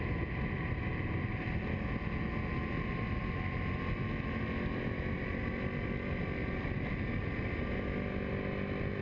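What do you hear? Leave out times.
Ducati Monster S4RS's 998 cc Testastretta V-twin, fitted with a Termignoni exhaust, running steadily while cruising, its engine note rising and falling gently with the throttle through the curves, over wind noise.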